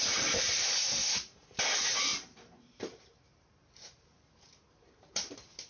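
Aerosol carb cleaner spraying into the motorcycle's cylinders in two bursts, a long one of about a second and a half and a shorter one, followed by a few scattered clicks.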